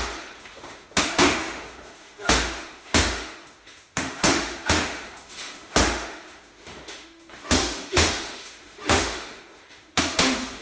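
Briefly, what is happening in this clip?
Boxing gloves punching a Ringside heavy bag: sharp thuds landing in quick combinations of two to four, with short pauses between combinations.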